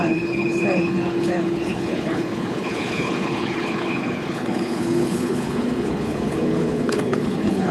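Steady drone of a bus engine heard inside the passenger cabin of a double-decker bus. A thin high whine comes and goes twice over it.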